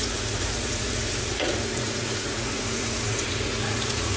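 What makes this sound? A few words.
frying onions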